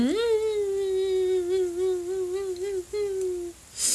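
A young woman humming: one long, fairly level tune that wavers slightly in pitch, with a brief break about three seconds in, stopping shortly before the end.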